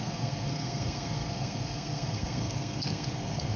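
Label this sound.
plastic toy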